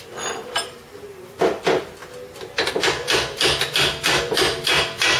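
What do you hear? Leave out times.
Hammer blows on metal at a car's front hub and steering linkage: two sharp strikes.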